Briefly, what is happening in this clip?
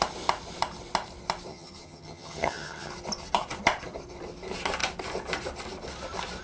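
Round metal tip of a handheld heat-transfer tool rubbed in circles over iron-on transfer paper on a wooden board.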